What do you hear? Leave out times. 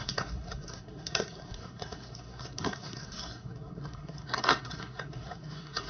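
Tearing and rustling as a trading-card blaster box and its card-pack wrappers are opened, with scattered sharp clicks and taps from handling.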